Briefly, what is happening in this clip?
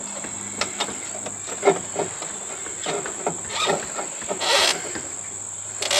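A steady, high-pitched insect trill with scattered small clicks and rustles from electrical wires and twist-on wire nuts being handled.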